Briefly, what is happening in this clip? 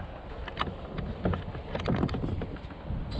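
Kayak being paddled: irregular splashes and drips of water off the paddle blades, with a low wind rumble on the microphone.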